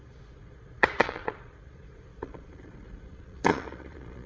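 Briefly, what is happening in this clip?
A utensil knocking and clinking against a dish as leftover custard ice cream mixture is transferred into a bowl.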